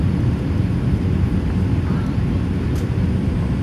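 Steady low rumble of airflow and engines heard inside the cabin of a Boeing 787-8 airliner descending on approach to land, with a faint tick about three seconds in.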